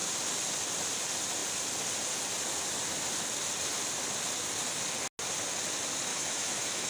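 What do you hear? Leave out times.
Muddy floodwater rushing and churning over the ground as white water, a steady, loud rush of noise.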